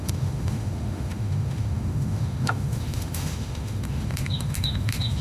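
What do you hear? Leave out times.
Grey squirrel chewing dried corn kernels: sharp irregular clicks and crunches, bunched in quick clusters. Small birds chirp a few times in the background over a steady low rumble.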